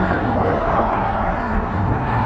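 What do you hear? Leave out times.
Strong wind buffeting the microphone over the steady rush of traffic passing on a dual carriageway.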